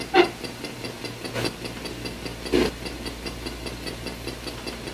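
Spirit box sweeping through radio stations: a rapid, even clicking of about four or five ticks a second over faint static hiss, with three brief snatches of radio sound, which the investigators hear as the words "grave", "buried", "here".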